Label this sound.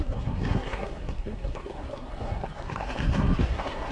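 water splashing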